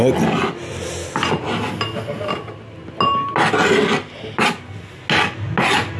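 A knife blade scraping sliced mushrooms across a cutting board, in a series of short rasping strokes.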